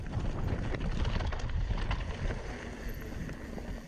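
Cross-country mountain bike descending a loose gravel and rock trail: tyres crunching over the stones and the bike rattling, with heavy wind rumble on the camera microphone.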